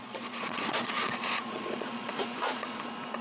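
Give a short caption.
Handling noise from a handheld camera being picked up and carried: scattered clicks, knocks and rustling, over a low steady hum.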